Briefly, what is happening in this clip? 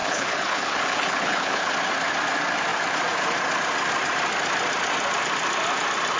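Nuffield 10/60 tractor engine idling steadily.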